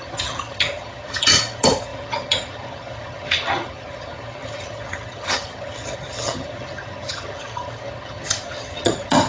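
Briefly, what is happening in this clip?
Close-miked eating sounds from a mouthful of spicy Buldak ramen noodles and egg.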